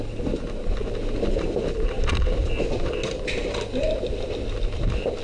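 Footsteps and the knocks and rustle of carried gear on a hard floor, with a heavier thump about two seconds in as the loudest sound.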